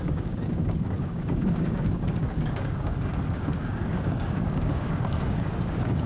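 Steady rain falling, an even hiss with a low rumble underneath.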